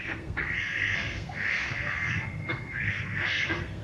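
Birds giving harsh, raspy calls, several in quick succession, each lasting about half a second.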